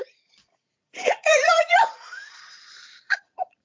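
A woman laughing hard in a high, wavering voice, trailing off into a long breathy wheeze, with a few short gasps near the end.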